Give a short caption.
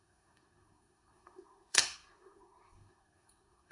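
Cooking oil poured from a plastic bottle into a frying pan: mostly quiet.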